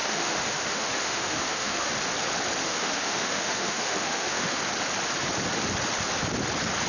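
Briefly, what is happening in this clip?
A mountain creek rushing over rocks and small cascades, a steady, even noise of fast white water.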